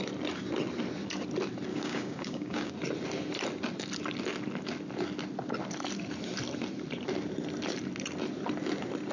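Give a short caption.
Two people biting into and chewing panipuri (golgappa) and papdi chaat: irregular sharp crunches of crisp fried puris, with chewing between bites.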